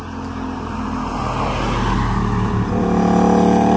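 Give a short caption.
Motorcycle riding past.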